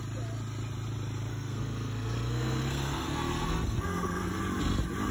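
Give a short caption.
Honda Fourtrax 300 ATV's single-cylinder four-stroke engine idling steadily.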